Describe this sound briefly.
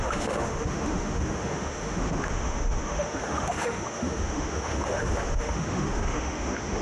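Kayak paddle strokes in a swift river.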